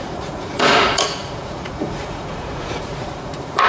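Metal tin of CVT fluid being opened: three sharp clicks and clanks from the tin and its cap, two close together about a second in and a louder one near the end.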